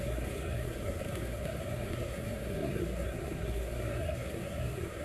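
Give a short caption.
Steady low hum and rush of ventilation, the kind of fan that draws smoke from a yakiniku table grill, with no change throughout.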